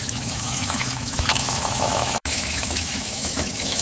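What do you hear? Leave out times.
Tap water running onto cooked jjolmyeon noodles in a stainless steel strainer while hands rinse and rub them.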